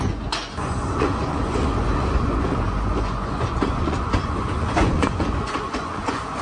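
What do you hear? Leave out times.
Passenger train pulling out, heard from an open carriage doorway: a low running rumble with repeated sharp clicks of the wheels over rail joints and points.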